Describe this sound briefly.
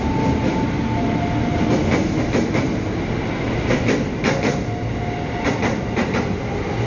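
Commuter electric trains running through the station.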